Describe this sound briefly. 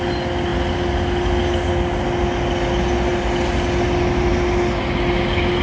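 Train of yellow engineering wagons rolling past.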